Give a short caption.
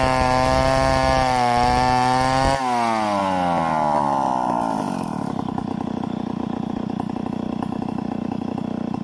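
Two-stroke chainsaw ripping a mahogany log lengthwise under full throttle.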